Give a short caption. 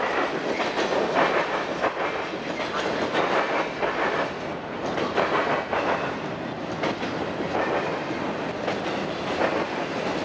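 Freight cars of a mixed freight train rolling past close by: a steady rumble of steel wheels on rail with repeated clicking as the wheels cross the rail joints.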